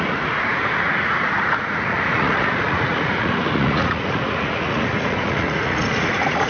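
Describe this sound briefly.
Road noise heard from a moving vehicle: a steady rush of tyres and wind.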